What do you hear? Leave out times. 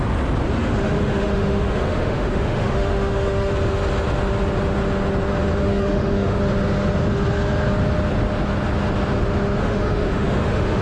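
Sport motorcycle riding at a steady freeway speed: the engine holds an even hum under a heavy rush of wind and road noise.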